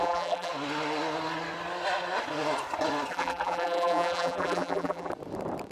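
Ford Escort RS Cosworth rally car's turbocharged four-cylinder engine being driven hard. Its note drops and climbs again through the gear changes, loudest about four and a half seconds in, then goes rougher and fainter as the car pulls away.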